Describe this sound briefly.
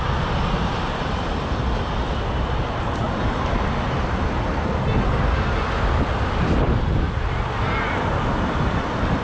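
Steady road traffic noise from a busy city road.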